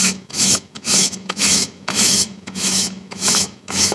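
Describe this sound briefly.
Hands rubbing the back of a sheet of paper laid over an inked printing plate, pressing the white ink onto the paper by hand.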